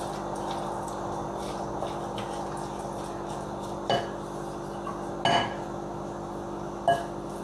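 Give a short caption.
Wooden spoon tossing salad in a glass bowl: soft stirring.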